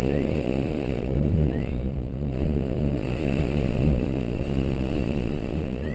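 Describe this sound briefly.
Airflow buffeting the microphone of a pilot-mounted camera in paraglider flight: a steady low rush of wind noise.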